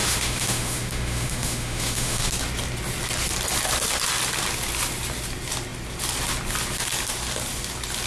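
Paper mailer envelope being opened by hand: paper rustling and tearing in short, irregular rustles, busiest about three and a half seconds in.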